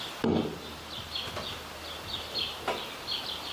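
Small birds chirping over and over. About half a second in, one sharp knock with a brief ring as the homemade boat seat on its aluminium tube post is handled into its deck mount, then a lighter click near three seconds.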